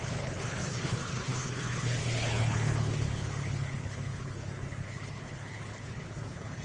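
Steady low rumble with a hiss over it, swelling for a moment about two and a half seconds in; a faint thin high tone comes in halfway through.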